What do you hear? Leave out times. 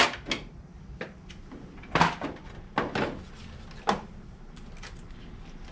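Cordless drill-driver run in about ten short bursts, each spinning up and stopping, as it backs out the fasteners holding the lower front lamps of a 1995–2000 Chevy Tahoe. A few light clicks and knocks come between the bursts.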